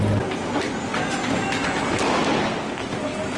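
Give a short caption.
Men shouting amid scattered sharp bangs.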